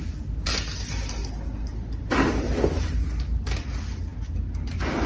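Gritty bonsai soil, a mix of baked clay granules and composted mulch, scooped by hand from a tub and sprinkled into a bonsai pot: a few short, soft rustling pours.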